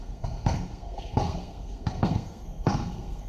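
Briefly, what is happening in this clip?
Basketball bouncing on a hard outdoor court.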